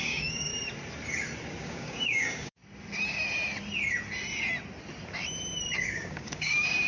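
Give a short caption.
Young parrot chicks, a yellow-crested cockatoo and a blue-and-gold macaw, calling over and over in short, shrill, whistle-like cries, some of them bending down in pitch.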